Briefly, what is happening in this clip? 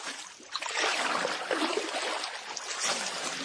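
Water splashing and sloshing around a kayak, swelling and easing several times.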